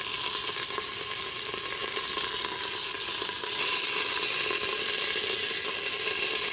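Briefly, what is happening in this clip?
Beef cubes sizzling as they brown in hot olive oil in a stainless steel pressure cooker.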